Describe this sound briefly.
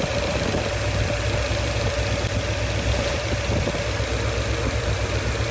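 Carbureted V8 engine idling steadily.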